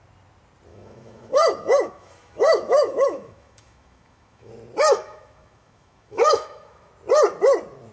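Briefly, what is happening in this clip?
A dog barking over and over, in single barks and quick runs of two or three.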